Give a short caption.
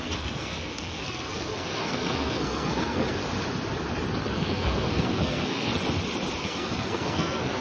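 Sea waves washing against the shore, with wind on the microphone.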